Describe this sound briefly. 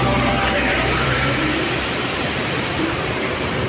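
A motor vehicle passes by.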